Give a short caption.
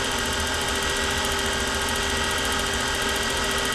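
Steady hum and hiss with several held tones, unchanging throughout: machine or electrical noise, not sound from the filmed scene.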